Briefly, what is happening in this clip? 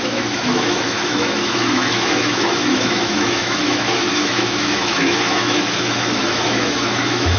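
632 cubic-inch big-block V8 marine engine running at a steady idle on an engine dyno, with a rushing noise underneath.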